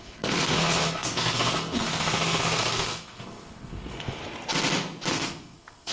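Airsoft rifle firing on full auto: one long burst of nearly three seconds, then a few short bursts near the end.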